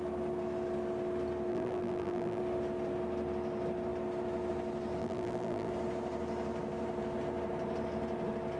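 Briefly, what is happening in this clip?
Blanchard 20D rotary surface grinder running: a steady mechanical hum with two strong, unchanging pitched tones.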